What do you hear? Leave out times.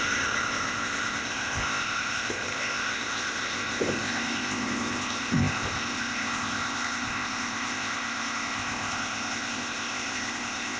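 Bohm HB14 twin-cylinder Stirling engine running fast and steady on its burner, with an even, sewing-machine-like mechanical running sound.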